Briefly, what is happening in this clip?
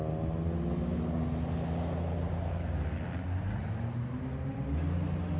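Several cars accelerating away one after another, each engine revving up with a rising pitch as it pulls through the gears.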